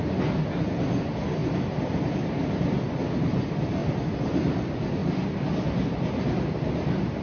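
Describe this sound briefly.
Freight train of covered wagons hauled by a WAG-5 electric locomotive running through at speed without stopping.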